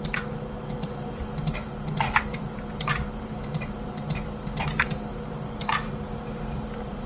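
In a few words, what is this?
computer keyboard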